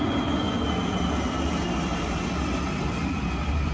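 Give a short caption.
Boeing 747 jet takeoff sound from a Dolby Atmos demo, played back loudly in the room through a Marantz Cinema 50 receiver and four Definitive Technology DN12 subwoofers.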